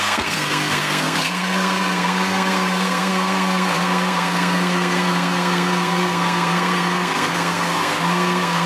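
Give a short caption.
Countertop blender running at its fastest speed, churning soapy water and a sponge with a scouring pad.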